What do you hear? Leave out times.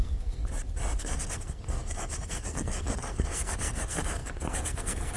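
Bristle paintbrush scratching and rubbing across canvas in short, uneven strokes, blending wet oil paint.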